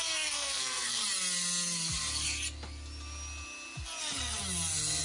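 Dremel rotary tool cutting the tabs out of a plastic factory speaker bracket. Its high whine drops in pitch twice as the bit bites into the plastic, holding lower and steadier in between.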